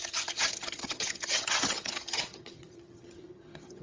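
Foil trading-card pack wrapper being torn open and crinkled by hand, a dense run of crackling that stops about two and a half seconds in.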